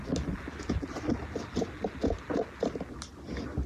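Light, irregular taps and scrapes of a hand working over a plastic makeup palette on a table, several small knocks a second.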